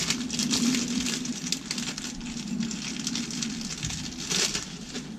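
Rustling and crinkling handling noise, irregular and scratchy, over a low steady hum.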